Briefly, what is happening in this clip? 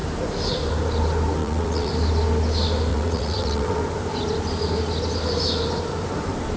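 Outdoor village ambience.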